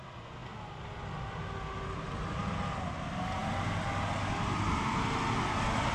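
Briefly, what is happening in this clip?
Jeep Cherokee engine running under load, its pitch wavering up and down with the throttle, with tyre and drivetrain noise, growing steadily louder.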